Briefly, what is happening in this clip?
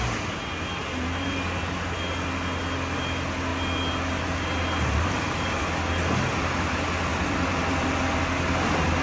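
Bobcat S630 skid steer's diesel engine running steadily under load as the machine manoeuvres and raises its loader arms.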